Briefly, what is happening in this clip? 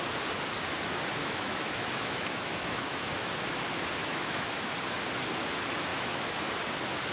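Tvinde waterfall cascading down stepped rock ledges: a steady, even rush of falling water that holds the same level throughout.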